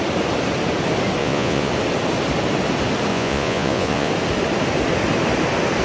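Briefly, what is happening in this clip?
Brown floodwater pouring steadily over a concrete check dam and churning white below the spill.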